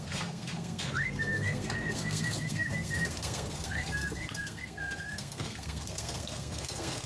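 A flock of Budapest highflyer pigeons cooing in a loft, with wings flapping as the birds crowd onto a feeding trough. Twice in the middle, a short run of high chirping notes cuts through.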